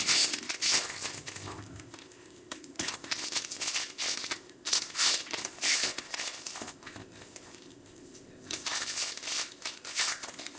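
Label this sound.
card pack wrapper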